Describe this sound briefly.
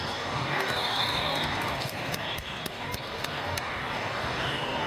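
The hubbub of a busy indoor volleyball tournament hall: many voices chattering and calling over one another, with volleyballs being struck and bouncing on the courts.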